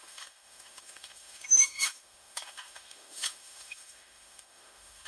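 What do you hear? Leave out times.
Metal tines of a WOLF-Garten hand star cultivator being worked back and forth through soil, scraping and clinking against grit and stones in scattered rattles.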